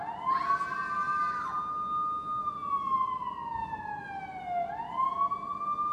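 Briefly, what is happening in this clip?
Emergency-vehicle siren wailing: each cycle climbs quickly, holds briefly.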